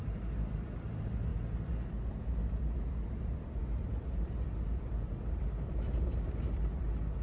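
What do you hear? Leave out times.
Steady in-cabin drone of a 1995 Land Rover Discovery's 200Tdi turbo-diesel engine and its tyres rolling on a gravel road at low speed.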